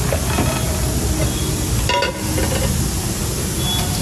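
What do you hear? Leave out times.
Metal spatula scraping and clinking against a steel frying pan as cashews and almonds are stirred and scraped out, over a steady sizzle.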